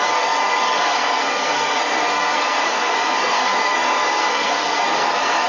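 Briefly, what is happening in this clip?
DIY laser powder-bed metal 3D printer running a test print: a steady blower-like hiss with faint high steady tones.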